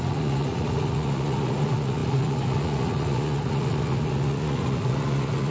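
Helicopter in flight heard from inside the cabin: a loud, steady drone of engine and rotor with a constant low hum.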